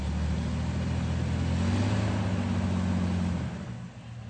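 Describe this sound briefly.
Jeep's engine working under load as it crawls over a rock ledge.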